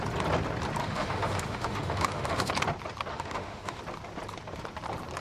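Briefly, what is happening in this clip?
Horses' hooves clip-clopping on stone paving as horse-drawn carriages move along, a dense patter of many hoofbeats.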